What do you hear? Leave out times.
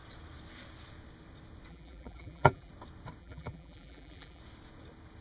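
A few sharp clicks and knocks of wire and hand tools being handled and set down on a workbench.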